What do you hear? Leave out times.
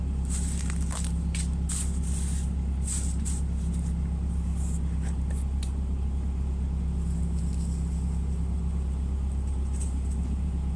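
Bobcat skid steer loader's diesel engine idling steadily.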